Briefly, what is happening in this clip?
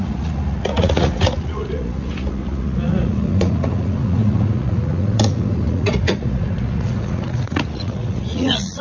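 Gas station fuel pump running with a steady low hum while filling a car, with scattered clicks and clunks from the nozzle and hose being handled.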